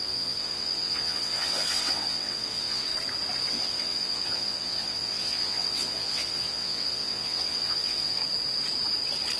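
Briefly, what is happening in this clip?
A steady high-pitched insect drone over the sound of a hooked fish splashing and thrashing at the water's surface.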